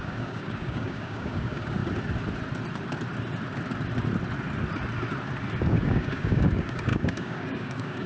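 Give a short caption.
A 7¼-inch gauge miniature steam train, hauled by a model GWR 38xx locomotive, running along its track: a steady rumble and clatter of wheels on rail.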